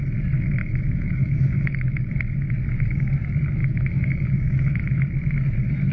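Steady, loud rumble and wind buffeting on the microphone of a camera moving along a rough towpath. Rapid rattling clicks run through it, from the mount jolting over the ground.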